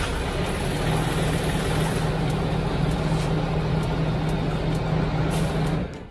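Land Rover Discovery 3's 2.7-litre V6 turbodiesel starting, idling steadily for about six seconds and then switched off near the end. It is a short run to test that the engine-driven vacuum pump pulls vacuum for the brake booster.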